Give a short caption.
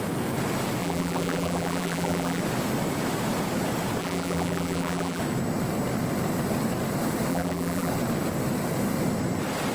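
Steady rush of wind and the whirr of the electric motor and propeller of a ParkZone Spitfire RC model in flight, picked up by its onboard camera's microphone with heavy wind noise.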